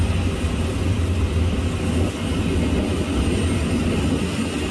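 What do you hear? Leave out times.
Boeing 737-800 jet engines running at idle.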